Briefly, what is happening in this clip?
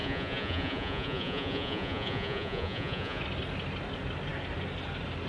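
Diesel locomotive engine running with a steady, low, even drone as it hauls a train of coaches away.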